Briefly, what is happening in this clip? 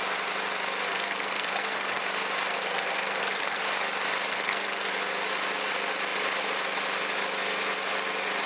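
Small engine in standard trim running steadily at a set speed, driving an electrical load of about 350 watts, with no change in pace.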